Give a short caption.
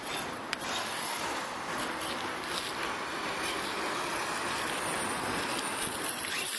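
Electric HSP Brontosaurus Pro RC monster truck driving over rough asphalt: a steady rasping hiss of tyres and drivetrain.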